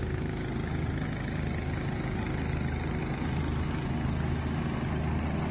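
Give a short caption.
Horizontal directional drilling rig's engine running steadily with a deep hum.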